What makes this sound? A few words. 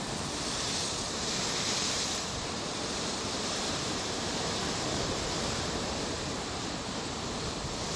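rushing noise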